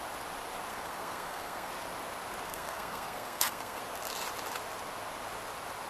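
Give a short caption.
Steady hiss of outdoor ambient noise.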